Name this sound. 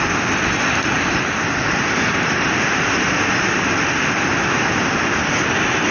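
waterfall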